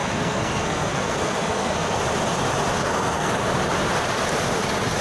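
Ocean surf: waves breaking and washing up over the sand at the water's edge, a steady rush that swells a little about three to four seconds in.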